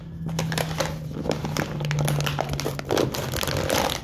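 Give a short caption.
Cardboard Raffaello candy box with a clear plastic window being handled and turned, its card and plastic crinkling and scraping under the fingers.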